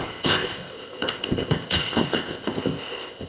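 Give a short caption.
Hands handling and refitting the plastic scuttle trim and rubber seal around a Mini's battery box.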